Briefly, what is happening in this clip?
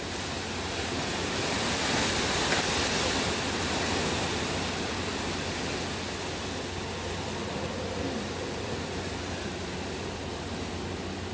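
Tropical storm wind and rain making a steady rushing noise.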